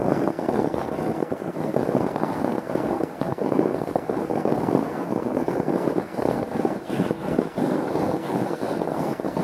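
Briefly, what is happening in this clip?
Fat bike's wide tyres rolling and crunching steadily over snow on a frozen lake, a continuous grainy crunch that starts just before and runs without a break.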